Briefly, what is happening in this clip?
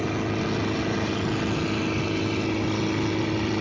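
Pompong motorboat engine running hard and steady under way, with the wake rushing along the hull.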